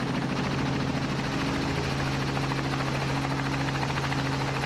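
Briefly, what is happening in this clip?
Motorboat engine running steadily at speed, a constant low drone over rushing water and wind noise.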